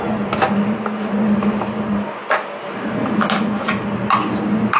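A steel spoon taps and scrapes as thick ground urad dal batter is scooped from a steel mixer-grinder jar into a plastic bowl. It makes a series of light, sharp clicks, most of them in the second half.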